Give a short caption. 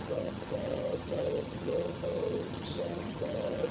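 A pigeon cooing: three phrases of about five low coos each.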